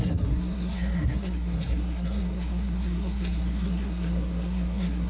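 Steady low hum with several fixed tones throughout. Over it come a few faint light taps and knocks in the first two seconds, from a paintbrush working paint on a plastic palette.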